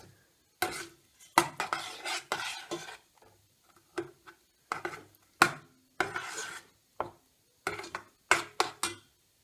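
Metal spoon stirring thick paste in a stainless steel pot, scraping and knocking against the pot's sides and bottom in uneven strokes with short pauses between them.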